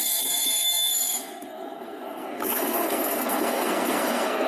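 Electric locomotive sounding a shrill, high-pitched whistle for about a second and a half as it approaches. Then its wheels and running gear rumble and clatter loudly past at close range.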